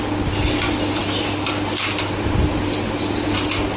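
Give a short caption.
Small toy clicking and clattering on a hard marble floor as a kitten bats and chases it, in irregular bursts of sharp taps, over a steady low hum.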